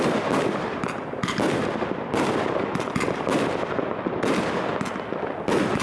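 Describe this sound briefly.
Consumer firework cakes (multi-shot batteries) firing in a continuous barrage.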